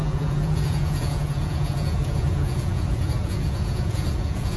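Gillig BRTPlus electric trolleybus with Kiepe drive heard from inside the cabin while running along the road: a steady low rumble of tyres and road with a continuous low hum.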